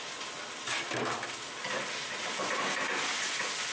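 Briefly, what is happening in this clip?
Sliced mushrooms sizzling as they fry in hot olive oil with onion in a skillet.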